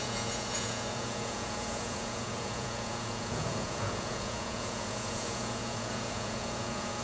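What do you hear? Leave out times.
Sheet-metal guillotine shear running with a steady motor hum and a few isolated knocks.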